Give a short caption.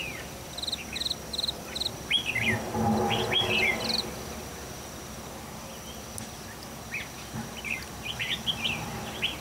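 Red-whiskered bulbuls singing.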